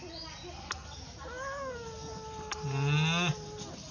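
A kitten crying with one long, drawn-out meow that starts about one and a half seconds in and holds for over two seconds, falling slightly in pitch. Two sharp clicks come just before and during the meow.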